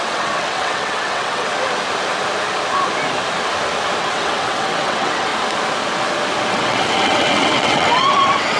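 Vekoma family boomerang roller coaster train rolling along its steel track with a steady rushing rumble that grows louder as it passes close by, from about six and a half seconds in. Riders' voices call out as it goes by.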